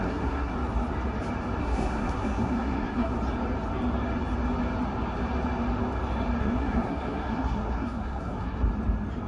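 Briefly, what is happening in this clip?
Tram running on its rails, heard from inside the passenger car: a steady low rumble with a faint hum.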